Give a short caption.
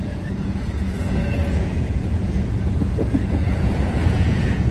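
Double-stack intermodal freight cars rolling past at track speed.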